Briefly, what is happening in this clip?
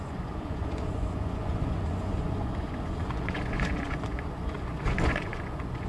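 Car engine running at low speed on the climb up the hill, with road noise, heard from inside the car.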